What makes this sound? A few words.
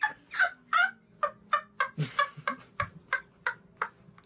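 laughter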